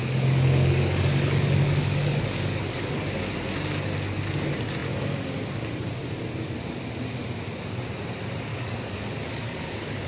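Road traffic on a rain-soaked street: a jeepney's diesel engine hums past, loudest a second or two in. Throughout there is a steady hiss of rain and tyres on the wet road.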